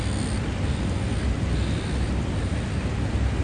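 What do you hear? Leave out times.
Steady roar of heavy surf breaking on the beach, with wind rumbling on the microphone.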